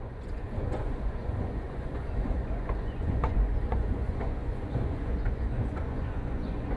Xizhi Station, New Taipei City - The old escalator
Xizhi District, New Taipei City, Taiwan, 4 November 2012